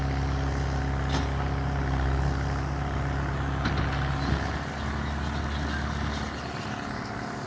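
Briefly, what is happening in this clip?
Ford 5610 tractor's diesel engine running steadily under load while it drives a Claas 46 round baler during baling.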